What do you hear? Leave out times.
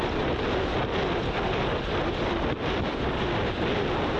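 Loud, steady wind rushing over the camera microphone as a road bike is ridden at speed, a constant roar with no breaks.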